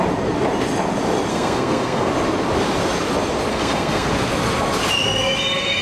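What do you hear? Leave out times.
Budd-built R32 subway train pulling into an underground station: a steady rumble of wheels on rail that eases as it slows.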